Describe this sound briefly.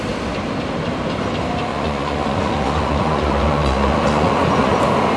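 Light rail train and PCC streetcar rolling past on street track.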